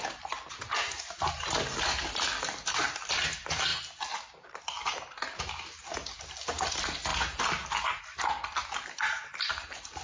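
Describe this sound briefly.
A Rottweiler eating raw fish and meat off a plate: wet chewing with dense, irregular crunches and bites throughout.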